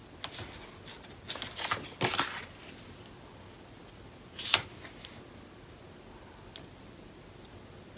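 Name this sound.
paper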